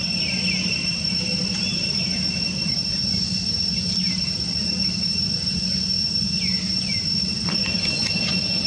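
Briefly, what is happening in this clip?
Steady, high-pitched insect chorus with a low hum beneath it, and faint short chirps now and then; it eases off slightly in the last part.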